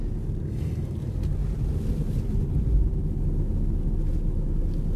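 Road and engine noise inside a moving car's cabin: a steady low rumble that swells briefly about three seconds in.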